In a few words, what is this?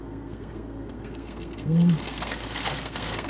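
snack package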